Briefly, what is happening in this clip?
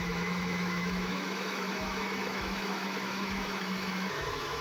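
Electric stand mixer running, its beater mixing mooncake dough in a stainless steel bowl.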